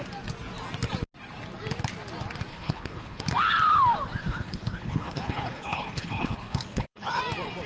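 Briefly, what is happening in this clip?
Voices of people at a beach volleyball game.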